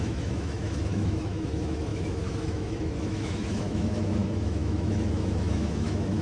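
A fishing boat's engine running with a steady low drone, with faint clatter of scallop shells being raked on the deck.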